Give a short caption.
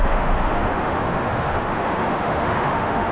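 Steady traffic and road noise.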